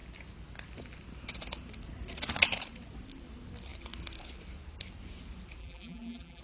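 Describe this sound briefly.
A Cavalier King Charles Spaniel crunching and gnawing on a microwaved K9 Highland cheese dog chew.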